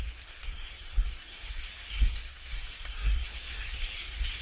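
Wind buffeting the microphone of a skater's moving action camera, a gusty low rumble that swells and drops every second or so, over the steady hiss of inline skate wheels rolling on asphalt.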